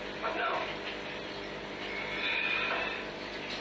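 A television in the room playing soap opera dialogue: a few faint, indistinct words between pauses.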